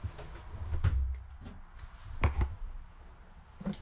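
A few knocks and thumps of a wooden cabin locker and joinery being handled and opened, the loudest about two and a half seconds in.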